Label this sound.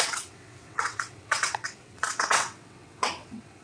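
dog claws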